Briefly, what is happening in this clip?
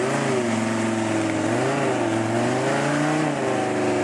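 Off-road 4x4's engine running under load, its revs rising and falling a few times.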